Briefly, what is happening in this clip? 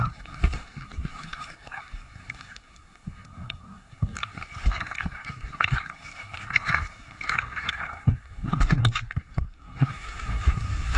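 Surf and splashing water picked up by a board-mounted action camera at water level: breaking waves and churning whitewater, with many low thumps and buffeting as water slaps the camera.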